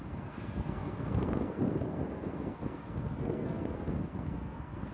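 Strong wind buffeting the microphone, a low rumble that rises and falls in gusts.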